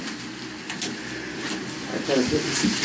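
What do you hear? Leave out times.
Plastic film wrapped around a refrigerator crinkling and rustling as it is handled and shifted into place, with several sharp knocks and bumps from the appliance being moved.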